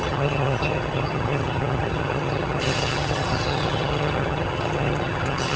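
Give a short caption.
GO Transit bilevel passenger coaches rolling past.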